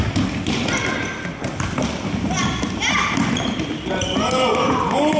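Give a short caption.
Children's voices calling and shouting in a gymnasium, in several spells, over the repeated thuds of a soccer ball being kicked and bouncing on a wooden gym floor.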